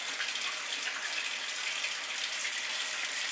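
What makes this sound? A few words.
faucet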